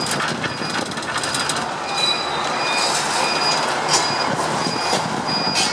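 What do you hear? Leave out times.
Ride inside a San Diego Zoo Skyfari aerial tram gondola moving along its cable: a steady rush of cable-car running noise with a faint high squeal that comes and goes.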